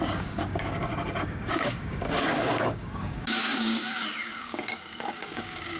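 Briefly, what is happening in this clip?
Pine boards knocked and shifted on a wooden tabletop with scattered clicks and clatters.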